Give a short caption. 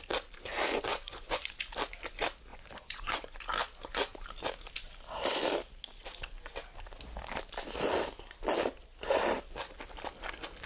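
Close-miked eating of spicy instant noodles: steady wet chewing and mouth clicks, with a handful of louder mouthfuls scattered through.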